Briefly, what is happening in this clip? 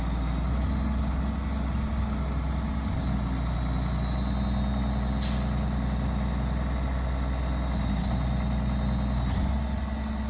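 Mack MR McNeilus rear-loader garbage truck's diesel engine idling steadily, with two short air-brake hisses.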